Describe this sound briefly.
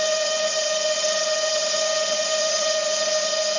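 Battery-powered electric motor and propeller of an RC model seaplane running steadily at fixed throttle on a ground run-up.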